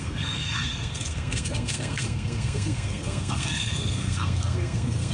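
A baby monkey giving short, high-pitched calls, two of them, about half a second and nearly three and a half seconds in, the distress calls of a hungry infant. A few sharp clicks come in between, over a steady low rumble.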